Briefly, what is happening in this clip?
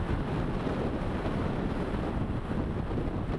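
Wind rushing over the camera microphone of a skier moving fast downhill, mixed with the hiss of skis sliding on packed snow. The noise is steady and loud, with no pause.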